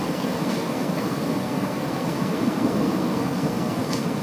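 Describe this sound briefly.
Tokaido Shinkansen train running at speed, heard from inside the passenger cabin as a steady low rumble, with a few faint light ticks.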